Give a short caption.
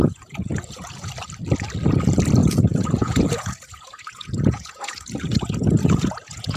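Water sloshing and pouring in irregular surges from a plastic basin tipped into a pond, as shrimp fry are released.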